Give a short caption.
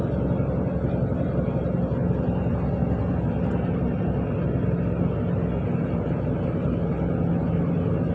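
Tata truck's diesel engine running under way with tyre and road noise, heard inside the cab.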